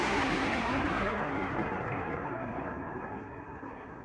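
Multiple rocket launcher salvo: a continuous roar of rockets launching and flying off, loud at first, its hiss dropping away after about a second, then fading steadily.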